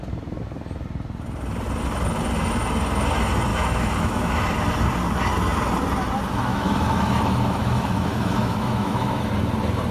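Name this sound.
helicopter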